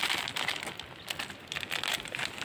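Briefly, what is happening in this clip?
Plastic packaging crinkling and rustling as it is handled, with irregular small crackles and clicks.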